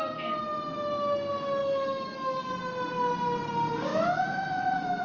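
Emergency vehicle siren wailing: one steady tone sliding slowly down in pitch, then swooping back up about three and a half seconds in and beginning to fall again.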